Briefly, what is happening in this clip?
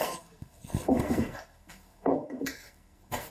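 Scattered knocks and clinks of dishes and utensils being handled and set down on a wooden countertop.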